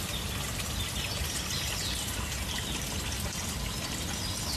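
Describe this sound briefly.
Thin stream of spring water trickling from a fountain spout into a small pool, faint and steady, growing softer after about half the time as quiet woodland ambience takes over.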